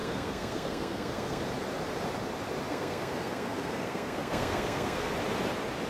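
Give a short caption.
Ocean surf breaking and washing onto the beach, a steady rushing hiss with three brief louder surges.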